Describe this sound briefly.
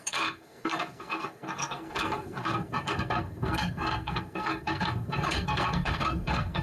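Rapid, irregular metallic clicks and clinks from a steel slide hammer being handled and fitted onto a blind bearing puller seated in a motorcycle swingarm's pivot bearing.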